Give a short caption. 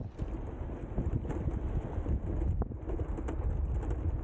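Wind buffeting the microphone as an uneven low rumble, with scattered small clicks and knocks over it.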